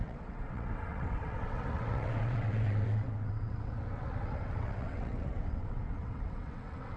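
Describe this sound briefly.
Road traffic driving past.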